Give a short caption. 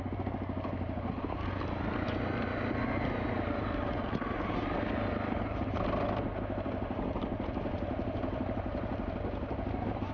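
Off-road motorcycle engine running at low trail speed, the revs rising and falling several times with the throttle, with occasional knocks and rattles from riding over rough ground.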